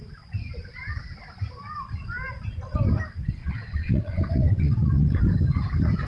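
Outdoor ambience of distant voices and short high chirps, with a low rumbling noise that grows louder about halfway through.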